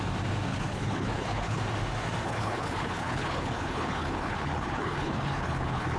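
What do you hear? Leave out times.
Steady road noise heard from inside a car travelling at highway speed: a constant rush of tyres on the road with a low engine hum.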